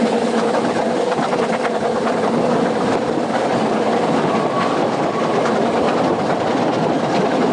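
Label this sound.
steam train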